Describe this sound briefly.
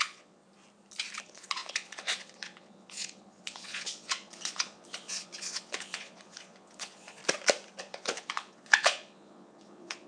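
Latex modelling balloons rubbing and squeaking under the fingers as they are twisted and shaped by hand.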